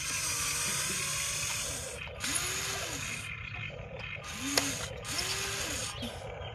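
Small electric motors and gearboxes of a radio-controlled toy excavator whirring as it works its arm and bucket to load dirt. The motor pitch repeatedly rises and falls with each movement, and there is a single sharp click near the end.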